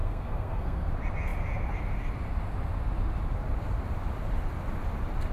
Xinsheng Park - Taipei EXPO Park - walking in the Park
in the Park, Environmental sounds, Birds singing, Traffic Sound, Aircraft flying through, Tourist, Clammy cloudy, Binaural recordings, Zoom H4n+ Soundman OKM II